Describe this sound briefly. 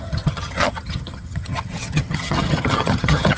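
Cardboard box of a new oil filter being opened by hand, the flaps and the metal filter can scraping and knocking against the cardboard in a quick run of handling noises.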